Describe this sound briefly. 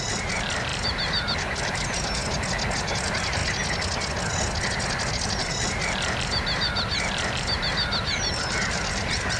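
A mixed flock of waterbirds calling over one another: many short calls, quick chattering trills and downward-sliding cries, over a steady low rumble.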